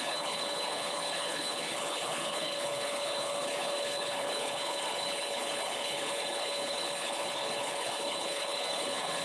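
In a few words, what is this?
paint sprayer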